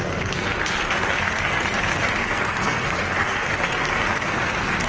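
Audience applauding: steady clapping that breaks out at the start and carries on without letting up.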